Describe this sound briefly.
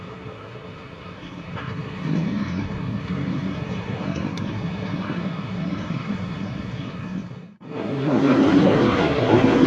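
A KRL JR 203 series electric commuter train runs past close by, its wheels clacking over the rails.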